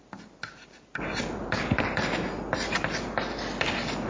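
Chalk writing on a chalkboard: faint, irregular taps and scratches of the letter strokes, starting about a second in.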